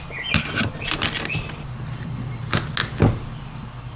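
Light metallic clicks and clinks of hand tools and small steel engine parts being handled on a wooden workbench. One clink about a second in rings briefly and high, and three sharp clicks follow close together near the three-second mark.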